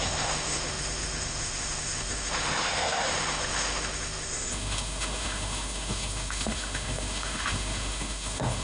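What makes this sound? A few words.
simmering pot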